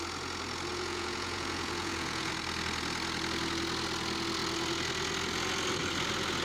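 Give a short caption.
Fiat 640 tractor's diesel engine running under varying load while working a rear blade through sand, its revs rising and falling.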